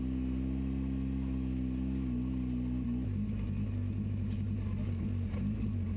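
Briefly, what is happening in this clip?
Polaris RZR 800 side-by-side's twin-cylinder engine running under throttle, heard from inside the cab.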